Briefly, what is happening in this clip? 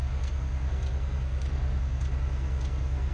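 Tadano crane's diesel engine running at a steady hum, heard from inside the operator's cab, with a faint regular ticking throughout.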